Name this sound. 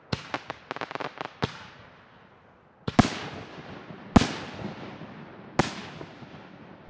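fireworks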